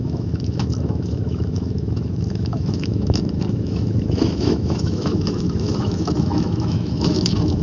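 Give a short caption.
Water sloshing and dripping around a small fishing boat.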